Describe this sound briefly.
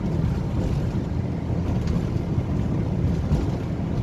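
Steady low rumble of a car heard from inside its cabin while driving: engine and tyre noise on the road.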